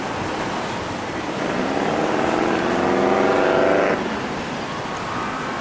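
A heavy fire truck's engine revving up, its pitch rising for a couple of seconds and then breaking off sharply about four seconds in, over a steady background hiss.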